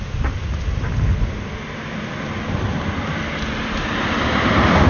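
A passing road vehicle, a low rumble with hiss that grows louder to a peak at the very end, mixed with wind noise on the microphone.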